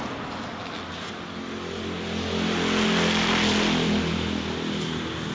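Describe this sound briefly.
A motor vehicle passing close by.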